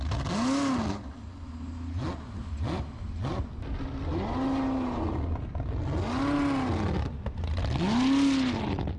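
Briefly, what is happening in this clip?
Jet boat engine revving up and falling back again and again.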